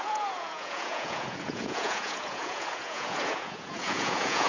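Choppy lake water sloshing in the shallows at the shore, with wind buffeting the microphone. The noise swells and fades every second or two.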